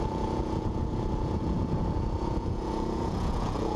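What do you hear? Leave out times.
Go-kart engine heard from on board while lapping.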